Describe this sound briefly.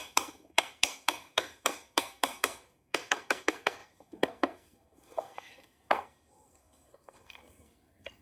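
Claw hammer driving nails into the wooden boards of a small hive box, in quick runs of rapid blows with pauses between.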